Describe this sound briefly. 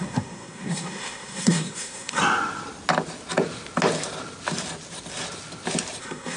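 Scattered light clicks, rubs and knocks of hands and a tool fitting a metal access hatch onto a snowmobile's belly pan.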